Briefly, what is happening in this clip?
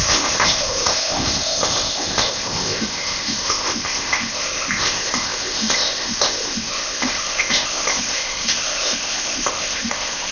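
Sliced onions sizzling in hot oil in a kadai while a metal spatula stirs them, with frequent scrapes and taps of the spatula against the pan over a steady hiss.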